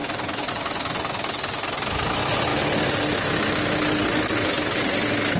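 Large truck's engine running as the truck creeps forward, getting louder about two seconds in, with a few sharp clicks near the end.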